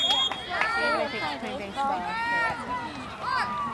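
A referee's whistle blows one steady shrill note that stops about half a second in, then high-pitched voices call out from the sideline. A short second whistle note sounds at the very end.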